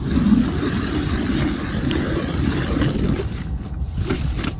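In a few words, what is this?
ice auger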